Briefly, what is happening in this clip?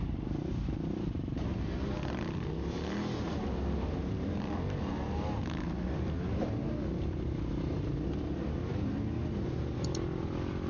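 Several dirt-bike engines running together, idling and being blipped, the nearest one's pitch rising and falling again and again as the throttle is worked.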